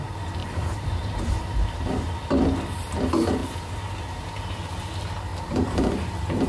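Silicone spatula stirring raw peanuts through melted sugar syrup in a non-stick pan: a few short scraping strokes with the nuts shuffling against the pan, over a steady low hum.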